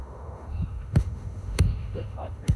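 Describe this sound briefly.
Soccer ball struck by players' feet in a quick passing drill: four sharp thuds.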